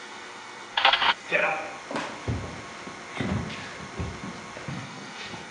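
A short sharp cry and a brief vocal sound about half a second in, followed by several dull low thumps, like a scuffle as a person is hauled up from the floor.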